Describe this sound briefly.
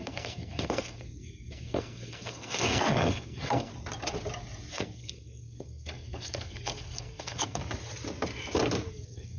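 Cardboard air-filter box being opened and the new panel filter pulled out and handled: scattered clicks and rustles.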